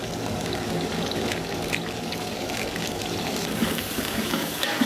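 Onions and whole spices sizzling in hot coconut oil and ghee in a large aluminium pot. A ladle stirs the pot near the end.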